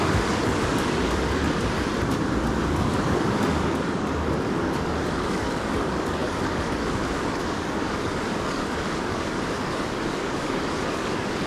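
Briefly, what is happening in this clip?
Ocean surf breaking and washing up the beach, a steady rush of noise, with wind buffeting the microphone.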